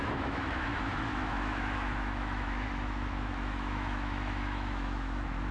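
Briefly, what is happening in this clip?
Motorcycle engine running at low speed.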